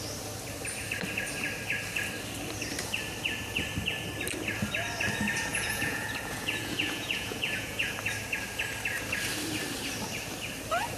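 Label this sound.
outdoor ambience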